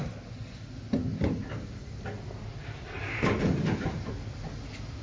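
A few sharp knocks and clunks, with a louder, longer noise about three and a half seconds in, over a steady low hum.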